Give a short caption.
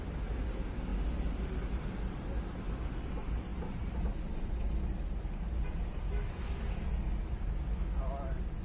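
Busy street traffic heard from a moving vehicle: a steady low rumble of engines and road noise.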